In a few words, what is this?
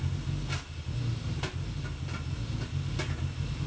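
car engine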